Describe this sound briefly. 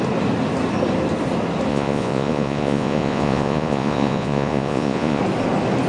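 Passenger train running along the track, heard from aboard a carriage: a steady running noise of wheels and carriage.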